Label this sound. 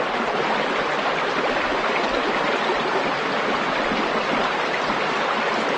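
stream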